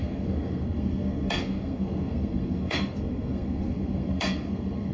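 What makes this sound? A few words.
metronome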